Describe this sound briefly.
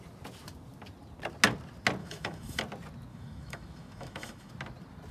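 Plastic clips of a Toyota Tacoma grille's chrome bezel clicking and snapping as they are worked loose by hand.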